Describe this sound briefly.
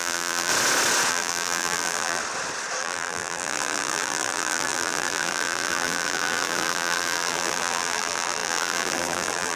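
Go-kart engine running hard on a lap, heard from the driver's seat, its pitch rising and falling with the throttle.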